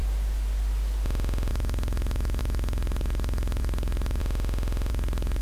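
Loud, steady electrical mains hum. About a second in it abruptly turns into a harsh, even buzz that stays steady.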